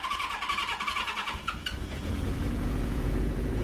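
Suzuki GS1000 inline-four motorcycle engine on its electric starter: the starter whirs as it cranks, the engine catches about two seconds in, and it then runs steadily through its Kerker exhaust.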